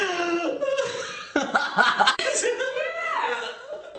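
Several people laughing at once, with voiced, pitched laughter running through most of the stretch.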